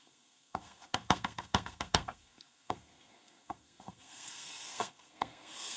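Chalk writing on a blackboard: a quick run of taps and short strokes starting about half a second in, then a few single taps and a longer hissing stroke about three and a half seconds in.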